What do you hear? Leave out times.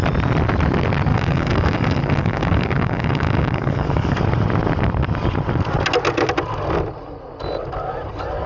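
Wind rumbling on the microphone over a Losi F100 electric RC drag truck driving.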